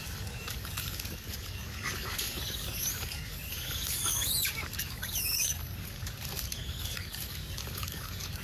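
Steady low rumble, like wind on the microphone, with a few short high chirping calls rising and falling between about one and a half and five and a half seconds in.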